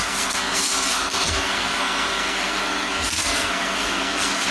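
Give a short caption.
Robot vacuum cleaner running on a laminate floor: a steady motor and fan hum, with scratchy, hissing brush sweeps that come and go several times.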